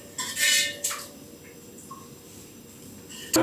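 A metal spoon clinking and scraping against a small stainless steel bowl a few times, with one sharp ringing clink near the end.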